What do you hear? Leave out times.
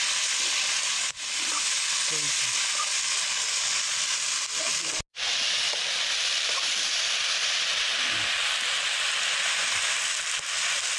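Food frying in a metal pan over an open wood fire.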